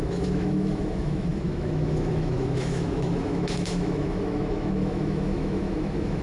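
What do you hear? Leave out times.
Steady low mechanical rumble with a droning hum.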